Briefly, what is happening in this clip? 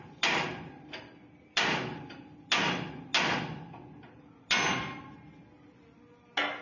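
Hand hammer striking steel on a Swaraj 8100 combine harvester's threshing section: about fifteen sharp blows in irregular clusters with short pauses, each ringing briefly.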